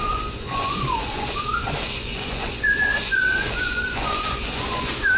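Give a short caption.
A person whistling a slow tune: clear single notes, stepping downward in two runs.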